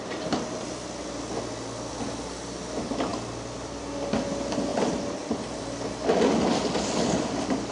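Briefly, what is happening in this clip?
Demolition excavator at work.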